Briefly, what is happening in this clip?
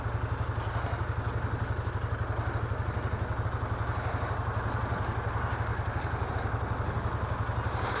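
Yamaha Majesty maxi scooter engine idling with a steady low rumble.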